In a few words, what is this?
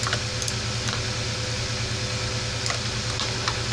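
keyboard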